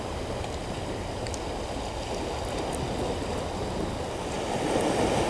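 Small sea waves washing against a rocky shore and concrete breakwater blocks, a steady wash of surf that swells a little near the end.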